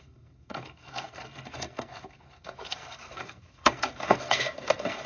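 Rigid clear plastic packaging tray being handled: a run of crackling and small clicks, with a few louder knocks near the end.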